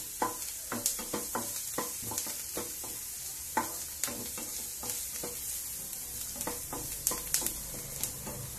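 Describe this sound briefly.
Chopped onions and green chillies sizzling in butter in a non-stick kadai, stirred with a wooden spatula that scrapes and knocks against the pan in quick, irregular strokes over a steady frying hiss.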